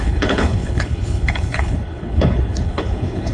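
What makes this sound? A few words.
sphygmomanometer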